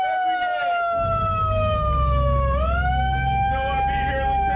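A wailing siren whose pitch rises quickly and then slides slowly down, repeating about every three seconds. A low, steady rumble like an engine joins about a second in.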